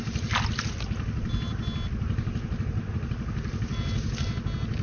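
Small engine running steadily with a low, rapid pulsing.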